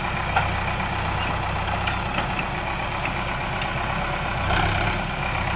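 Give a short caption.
A Preet farm tractor's diesel engine runs steadily while working with a reversible mouldboard plough.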